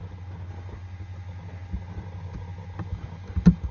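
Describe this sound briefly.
A steady low electrical mains hum.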